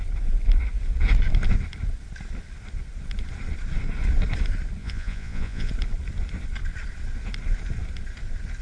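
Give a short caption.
Muffled, rumbling noise of movement through snow and air on a body-worn GoPro Hero3, rising and falling unevenly.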